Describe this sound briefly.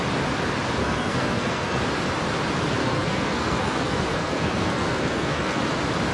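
Rushing stream water tumbling over boulders in a small cascade, a loud steady rush.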